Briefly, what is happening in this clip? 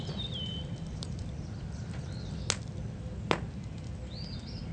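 A small bird chirping.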